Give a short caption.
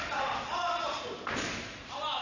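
Kickboxing blows landing.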